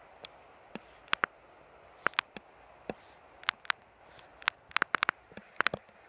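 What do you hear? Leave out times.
Many short, sharp clicks and taps at irregular intervals, some loud and some in quick pairs, over a faint steady hiss.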